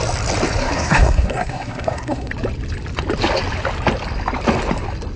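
Water splashing and sloshing at the shoreline as a hooked barracuda thrashes at the surface, loudest about half a second in, while a spinning reel is cranked. A steady low wind rumble on the microphone lies underneath.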